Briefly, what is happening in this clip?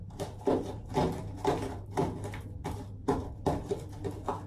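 Homemade slime being kneaded and worked by hand while it is still sticky.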